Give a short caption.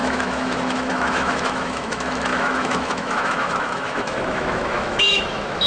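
An engine running steadily.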